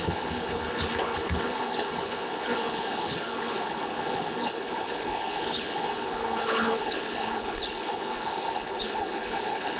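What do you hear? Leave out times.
Flies buzzing around a fresh buffalo carcass over a steady high-pitched insect drone.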